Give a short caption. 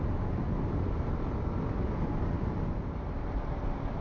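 Motorcycle ridden at speed on an open highway: a steady rush of wind and road noise with the engine running underneath, evenly throughout.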